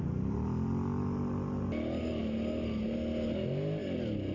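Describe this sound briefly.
Can-Am ATV engine running under way on a dirt trail, its pitch rising and falling over and over as the throttle is worked.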